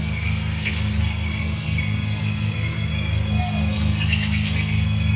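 Birds chirping over a steady low hum, with one short sliding call about three and a half seconds in.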